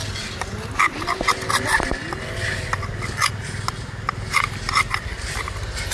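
A steel rebar rod clicking and scraping against an oyster shell as the shell is pried open and the meat cut loose: an irregular run of sharp ticks and scrapes, the loudest about one and a half seconds in.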